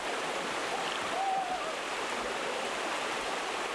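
Stream water running steadily. A short wavering tone sounds about one and a half seconds in.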